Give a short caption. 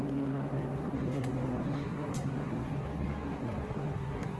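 Steady road traffic noise.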